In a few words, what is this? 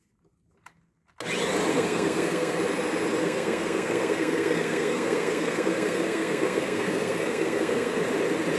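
vacuum cleaner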